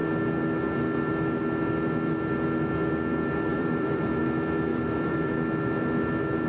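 Steady cabin noise of an airliner in cruise: a loud, even rush of engine and airflow with a constant hum of a few fixed tones.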